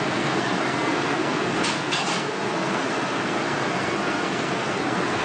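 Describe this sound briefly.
Steady rushing background noise of a restaurant kitchen.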